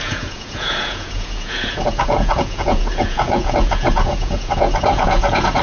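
A coin scraping the coating off a scratch-off lottery ticket in quick, short strokes, growing busier from about one and a half seconds in.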